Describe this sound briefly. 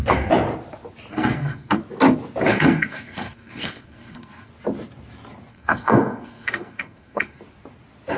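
Irregular clicks, knocks and short scrapes of a clutch master cylinder and tools being handled and worked into place by hand.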